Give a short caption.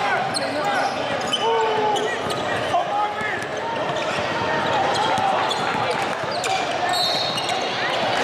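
Basketball game sounds on a hardwood court: a ball bouncing, brief high squeaks of shoes on the floor, and players and onlookers calling out.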